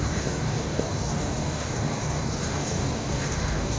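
Steady low rumble of wind on the phone's microphone, with a faint outdoor hiss.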